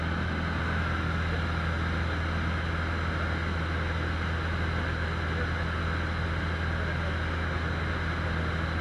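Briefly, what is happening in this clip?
Cessna 150's four-cylinder Continental O-200 engine and propeller running steadily in flight, heard inside the small cockpit as a constant low drone under an even hiss.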